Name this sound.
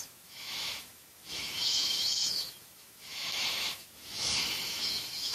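breathing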